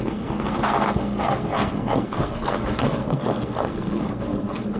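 A rolled diamond-painting canvas and its paper cover being handled and unrolled on a wooden table: an uneven string of paper-and-plastic rustles and short soft knocks.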